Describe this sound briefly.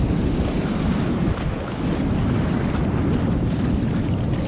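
Sea surf washing over rocks, with wind on the microphone.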